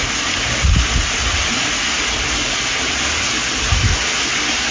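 Steady background hiss, with two brief soft low thumps, one about a second in and one about four seconds in.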